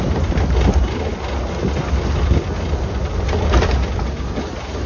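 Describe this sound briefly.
2016 Ford F-150 pickup driving slowly over a dirt and grass track, heard from the open truck bed: a heavy low rumble of tyres and air with scattered knocks and clicks.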